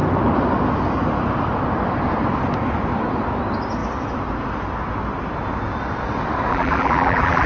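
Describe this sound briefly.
Road traffic passing, a steady rush that swells and fades several times as vehicles go by.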